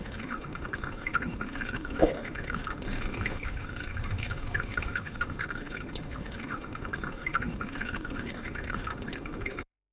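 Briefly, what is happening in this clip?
Water dripping and trickling down a small model waterfall into an aquarium: a steady patter of drops.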